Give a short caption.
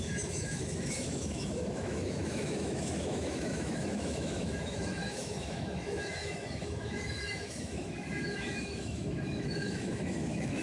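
Freight cars of a CSX manifest train rolling past close by: a steady rumble of steel wheels on the rails, with high-pitched wheel squeal ringing over it throughout.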